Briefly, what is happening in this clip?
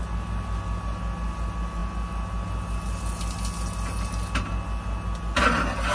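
A steady low mechanical hum with a fast, even pulse, over kitchen sounds from a frying pan on the stove as an omelet cooks. A few sharp utensil clicks come through.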